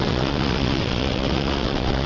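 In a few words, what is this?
whitewater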